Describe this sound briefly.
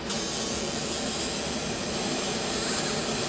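Fume extractor drawing air through a flexible duct hose held close over the laser work: a steady rush of air with a low hum underneath.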